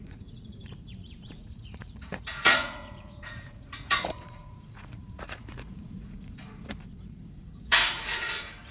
Abschrankungen der Kuhweiden auf dem Weg zur Wasserfallen und der einzigen Luftseilbahn im Baselland